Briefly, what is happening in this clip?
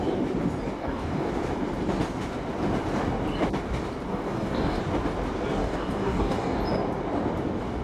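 Interior of a moving railway carriage: the steady rumble of the running train, with wheels clattering over the track and the coach rattling on a rough ride.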